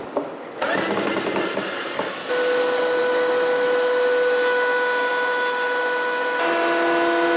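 A benchtop thickness planer's motor starts up, then runs with a steady whine as wood is fed through it. Near the end the whine changes to a different, lower pitch.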